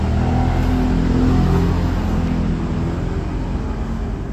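Low engine rumble with a steady hum, swelling a little over the first two seconds and then slowly fading.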